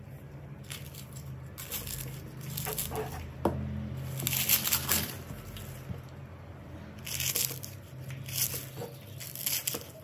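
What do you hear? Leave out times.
Dry coconut husk fibre (coir) being torn and pulled off a sprouted coconut by hand, a long run of irregular ripping and scratching strokes with a few sharp clicks, as the husk is stripped away to clean the nut.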